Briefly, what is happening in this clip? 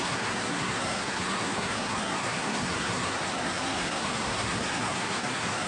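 Steady rushing of flowing water from a stream beside the campsite, even and unbroken, with a few faint clinks of camp utensils.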